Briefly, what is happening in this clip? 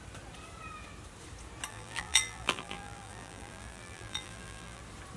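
Metal spoons clinking against a cooking pot and small bowls in a scattering of sharp clicks, with birds chirping in the background.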